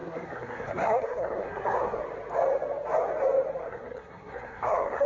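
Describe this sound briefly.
Large dogs barking during rough play, about seven barks with short gaps between them, some coming in quick pairs.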